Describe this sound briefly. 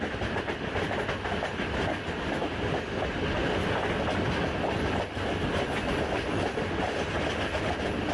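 Train running on the track: a steady rumble of wheels on rails with clickety-clack over the rail joints.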